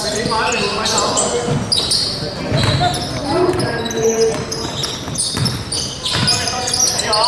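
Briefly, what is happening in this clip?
A basketball game in an echoing sports hall: the ball bouncing on the hardwood court and players calling out, with short sharp impacts and indistinct voices throughout.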